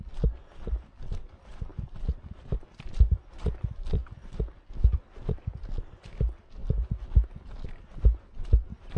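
A hiker's footsteps on a dirt trail strewn with fallen leaves, walking at a steady pace of about two steps a second.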